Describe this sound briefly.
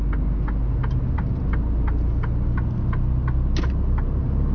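Mercedes Actros truck's diesel engine and road noise heard from inside the cab while driving, a steady low rumble.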